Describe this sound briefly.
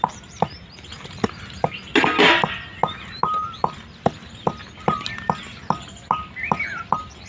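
Pestle pounding in a small mortar.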